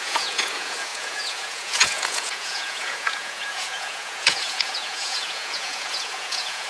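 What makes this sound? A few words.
chopping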